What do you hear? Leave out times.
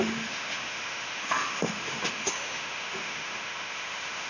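Hot oil sizzling in a pot as chopped eggplant and eddo pieces are tipped in.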